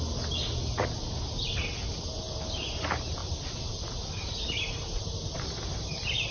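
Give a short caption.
Steady high hiss of an insect chorus in summer woods, with scattered short clicks and crunches of footsteps on a dirt trail now and then.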